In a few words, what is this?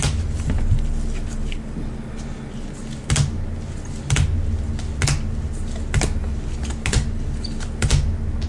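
clicks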